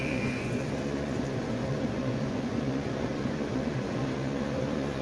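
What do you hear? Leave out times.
Automatic car wash machinery heard from inside the car: a steady rumble of water spray and rotating cloth brushes working over the body and windshield.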